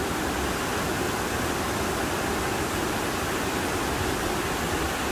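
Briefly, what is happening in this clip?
Torrential monsoon rain pouring down in a steady, dense hiss.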